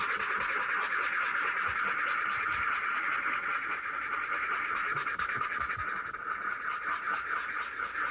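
Paper blending stump rubbed over graphite on hot-pressed paper, a steady fine scratching made of many rapid small strokes, a little quieter in the second half.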